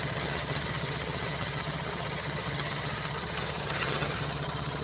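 Small single-cylinder lawn mower engine on a go-kart, freshly started and running steadily with a rapid, even exhaust beat, close to the microphone.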